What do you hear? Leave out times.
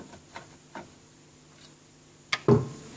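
Small clicks and taps from handling an opened Unitra AT9100 stereo receiver's chassis and parts on a workbench.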